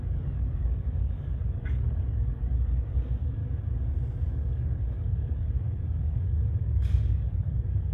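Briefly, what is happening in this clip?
Steady low rumble of a ferry under way, its engines and hull vibration heard inside a passenger lounge, with a few faint clicks scattered through it.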